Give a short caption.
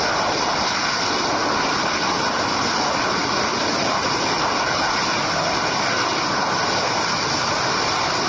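Masten XA-0.1B-750 rocket engine, with a new aluminum thrust chamber, firing continuously in a loud, even rush of noise as the vehicle hovers and settles onto the pad.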